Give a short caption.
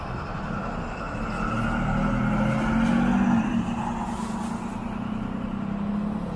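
City buses running and moving at a bus stop.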